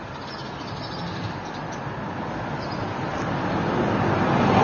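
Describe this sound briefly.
Street traffic.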